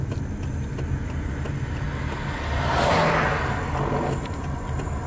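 Motor vehicle engine running steadily at low speed, with a car passing by about three seconds in, its rushing tyre noise swelling and fading.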